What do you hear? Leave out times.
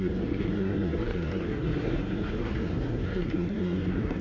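BMW S 1000 R's inline-four engine running under way on the road.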